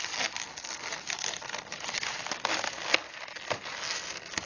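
Inflated brown latex modelling balloons handled and rubbed together in the hands: steady rubbery rustling and crackling, with a few sharper clicks about two to three seconds in.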